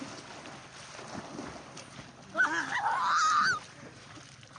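A boy's loud, wavering shout lasting about a second, starting a little past halfway, over light splashing of swimmers in the water.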